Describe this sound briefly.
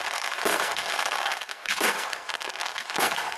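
Fireworks display.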